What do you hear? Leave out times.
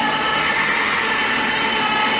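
Powered carpet-cleaning extraction head running as it is pushed across carpet: a steady whine of the motor and vacuum suction, wavering slightly in pitch.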